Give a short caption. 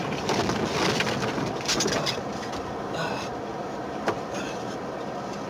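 Steady drone of a truck's engine and road noise in the moving cab.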